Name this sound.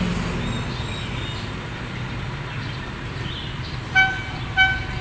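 train horn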